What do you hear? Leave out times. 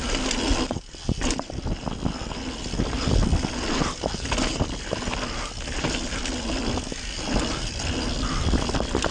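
Radon Swoop 170 full-suspension mountain bike ridden fast downhill on a dirt trail: tyres rolling over dirt and wind on the camera microphone, with frequent knocks and rattles from the bike over bumps.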